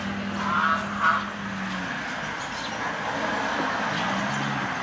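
A car's engine running on the road, a steady low hum that fades out about two seconds in and comes back briefly near four seconds; a crow caws once about a second in.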